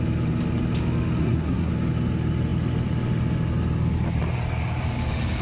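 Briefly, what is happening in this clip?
Light aircraft's propeller engine running steadily with a constant low drone.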